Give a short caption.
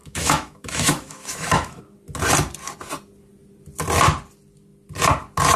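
Kitchen knife slicing a red onion on a wooden cutting board.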